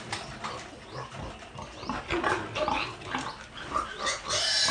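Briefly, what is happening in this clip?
Duroc–Pietrain breeder piglets squealing over and over while they are handled, bagged and hung in a sack to be weighed.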